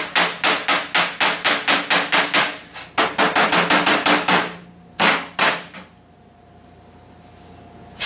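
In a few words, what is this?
hammer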